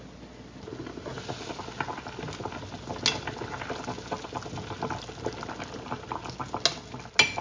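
A pot of pig's trotters simmering in braising broth, bubbling and crackling from about half a second in, while long chopsticks stir and knock the trotters against the pot. There are a few sharper knocks, with the loudest clatter near the end as the glass pot lid is handled.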